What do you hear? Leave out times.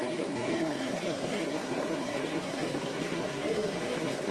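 Laser engraver running as it etches.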